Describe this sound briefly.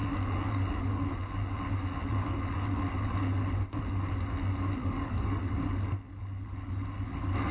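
Wind rushing over the microphone of a camera on a road bike at racing speed.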